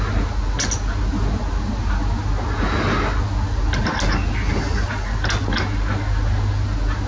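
Light metal clicks and clinks of small machined parts being handled while fitting a bearing and shaft into a gear housing: a few sharp clicks about a second in, at four seconds and around five and a half seconds, over a low steady hum.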